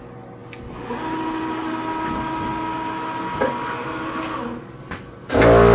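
CNC bed mill running its program: a steady motor whine for about four seconds, then near the end a much louder, steady machine drone starts suddenly and keeps going.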